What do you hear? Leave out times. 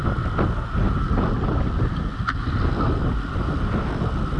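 Wind buffeting the microphone during a fast downhill ride: a loud, steady rumbling roar with a thin constant whine.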